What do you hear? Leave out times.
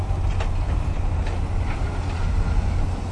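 Heavy diesel engines of dump trucks and a bulldozer running, a deep low rumble that swells and eases again and again.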